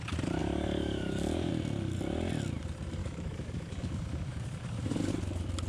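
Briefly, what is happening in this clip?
Motorcycle engine running under load on a trail ride, revving up and down repeatedly as the pitch rises and falls.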